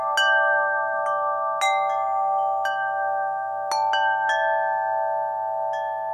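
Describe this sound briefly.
Wind chimes ringing.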